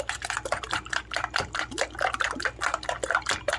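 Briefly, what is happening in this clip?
Raw eggs with chopped pepper and onion being beaten briskly in a stainless steel bowl.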